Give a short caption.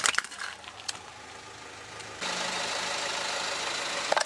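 A car tyre rolls over plastic toy cars one after another. Each crush is a short cluster of sharp cracks and crunches of breaking plastic, about five in all, with steady car engine and tyre noise between them.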